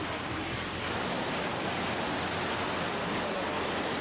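Sea surf washing over a rocky shore: a steady rush of water that grows a little louder about a second in.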